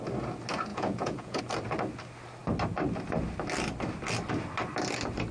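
Socket wrench tightening a 10 mm nut onto a bolt in a metal greenhouse frame: a run of uneven clicks and small metallic ticks.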